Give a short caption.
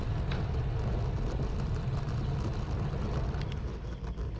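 Wind buffeting the microphone of a camera riding on a bicycle, with tyre and road rumble.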